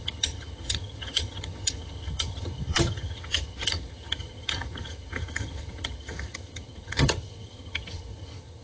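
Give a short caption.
Hand ratcheting pipe cutter working through a 2-inch plastic pipe.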